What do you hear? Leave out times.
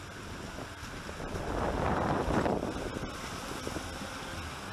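Water rushing along a water-slide flume and enclosed tube as a rider slides down, with wind on the microphone. It is a steady rushing hiss that swells louder a couple of times.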